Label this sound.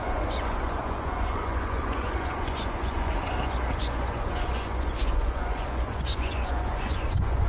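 train horn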